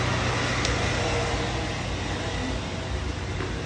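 Two small electric circulator fans running together off a portable power station, a steady rush of air that grows slightly fainter.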